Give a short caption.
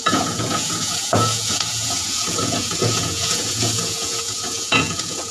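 Sliced onions, green chillies and curry leaves sizzling in hot oil in a metal pot, stirred with a wooden spatula that scrapes and taps against the pot.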